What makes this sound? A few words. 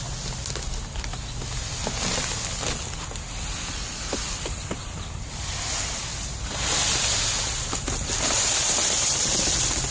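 pouring granules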